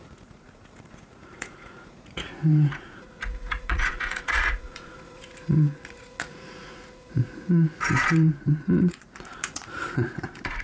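Plastic LEGO bricks from the 1985 Fire Patrol Copter set clicking and clattering as they are handled and pressed together. Scattered sharp clicks, busiest about seven and a half seconds in.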